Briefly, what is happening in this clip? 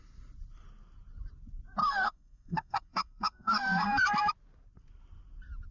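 Specklebelly (greater white-fronted) goose calls: short, high yelps with a few scattered calls first.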